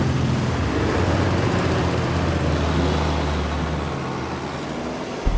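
Motor vehicle engines running steadily, with one sharp knock just after the start. About five seconds in, the sound changes abruptly to a louder, deeper rumble.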